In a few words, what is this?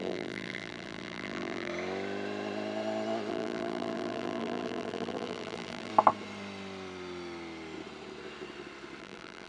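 motorcycle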